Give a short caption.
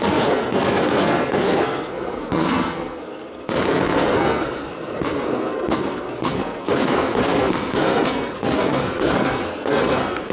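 A 200-shot compound firework cake with 20 mm tubes firing a fast, continuous barrage of shots and bursts.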